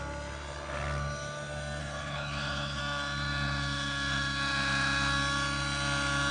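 Nitro-engined RC helicopter running: a steady high engine whine mixed with the rotor. It rises slightly in pitch and grows a little louder as the helicopter flies low.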